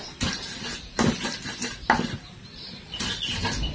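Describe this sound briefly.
Pestle pounding and grinding chilies and onions in a cobek (mortar).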